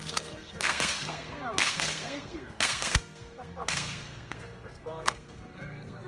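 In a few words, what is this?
whip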